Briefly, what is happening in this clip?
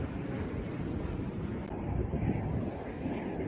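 Jet noise from Blue Angels jets flying overhead.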